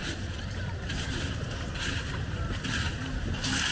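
Open-air riverbank ambience: a steady low wind rumble on the microphone, with faint distant voices of people in the background and a brief noisy burst just before the end.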